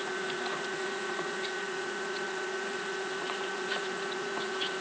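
Steady electrical hum: one steady low tone with a fainter higher whine over background hiss, with a few faint ticks.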